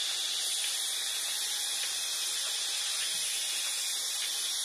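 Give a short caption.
Large vertical band saw ripping a long wooden beam: a steady, high-pitched hiss.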